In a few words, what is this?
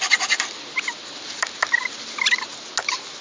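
saw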